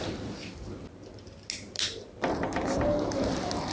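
Two sharp clicks close together about halfway through, then the faint, steady scratch of a ballpoint pen writing on a paper planner page.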